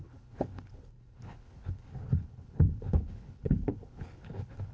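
Thin flathead screwdriver prying at the plastic rear overhead light unit set in a car headliner: scattered small clicks and taps of metal on plastic, with a few sharper knocks a little under three seconds in and around four seconds in.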